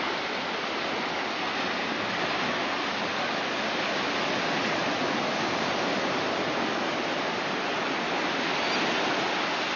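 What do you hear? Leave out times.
Small waves breaking and washing up a sandy beach, a steady rush of surf.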